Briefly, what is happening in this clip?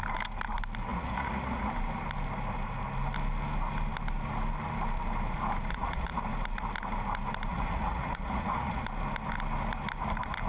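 Polaris RZR 800 side-by-side driving down a snowy track, heard from on board: the engine note rises and falls with speed, and there are frequent short knocks and rattles from the vehicle over the rough surface.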